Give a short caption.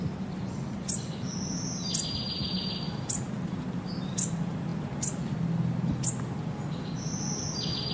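Small birds chirping and twittering.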